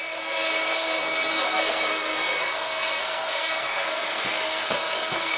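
A small motor running steadily, a constant whine over a hiss, fading in at the start. Faint voices sound behind it near the end.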